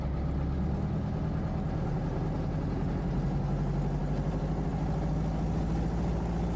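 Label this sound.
aircraft engine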